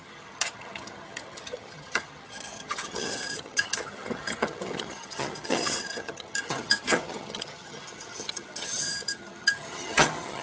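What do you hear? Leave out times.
Hand rivet gun setting rivets through a patch plate on a steel truck cab panel.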